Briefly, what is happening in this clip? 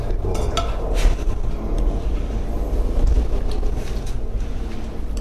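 Kitchen clatter of a frying pan and utensils.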